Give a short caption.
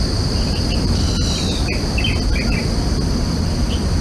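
Forest soundscape: insects trill in one steady high-pitched drone, with short bird chirps in small clusters.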